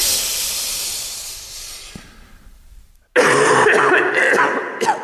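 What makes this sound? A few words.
breathing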